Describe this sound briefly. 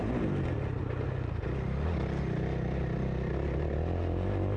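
KTM 690 Enduro's single-cylinder engine running as the motorcycle is ridden, its revs rising and falling repeatedly with the throttle and gear changes.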